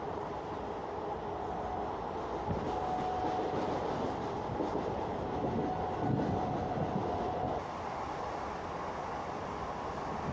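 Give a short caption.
Electric suburban local train (EMU) running at speed, heard from inside the coach at the window: a steady rumble and rattle of the carriage, with the clatter of the wheels over the rail joints.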